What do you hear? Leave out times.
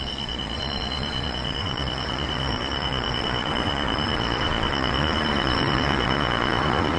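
Evening outdoor ambience: insects, such as crickets, keeping up a steady high trill over a constant noisy wash.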